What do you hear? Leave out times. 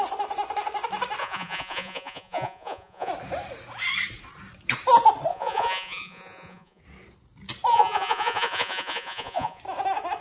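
A baby laughing in repeated bursts of giggles and belly laughs, with short pauses between them.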